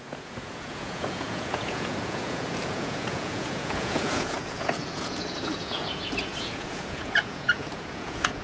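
Outdoor background noise fading in, a steady rush with scattered sharp knocks and a few short high-pitched calls, two of them close together about seven and a half seconds in.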